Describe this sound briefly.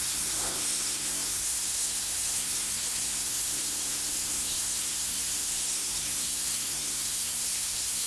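Steam jet hissing steadily from the hand gun of a Eumax 6-bar stainless steel boiler steam cleaner, held open without pause. The low water level warning is on: the boiler is running out of water while the remaining steam blows off.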